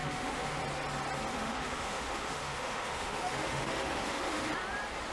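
Steady whooshing hum of a parked coach bus's air conditioning and idling engine; the high hiss drops away about four and a half seconds in.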